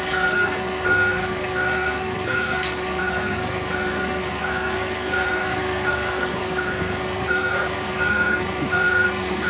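Forklift's reversing alarm beeping steadily, about three beeps every two seconds, over a steady hum.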